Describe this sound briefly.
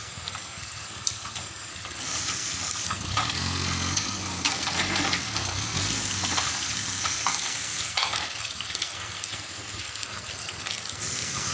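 Dump truck engine running while a load of sticky red rock slides and rattles out of the raised tipper bed in a steady gritty pour.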